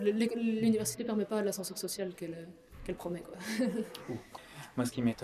Centre, Ottignies-Louvain-la-Neuve, Belgique - Social elections
Hélène Jané-Aluja is the main representative of a social list called Cactus Awakens. This list defends students rights nearby the rector. Hélène describes in great details the list belief, and her personal involvement. Interview was made in a vast auditoire with reverb, it wasn't easy ! As she explains, there's no place to talk without a beer and a free-access social local would be useful.
Ottignies-Louvain-la-Neuve, Belgium, 24 March